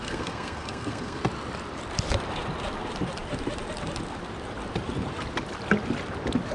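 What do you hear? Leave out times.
Steady rush of river water around a kayak, with wind on the microphone and a few scattered clicks and knocks.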